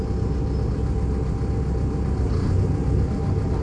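Diesel engine of a Mercedes-Benz O500U city bus running steadily at low revs as the bus moves slowly.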